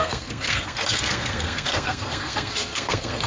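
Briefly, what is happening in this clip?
Tricycle food cart rolling along a paved road, its chain and frame giving a run of small clicks and rattles.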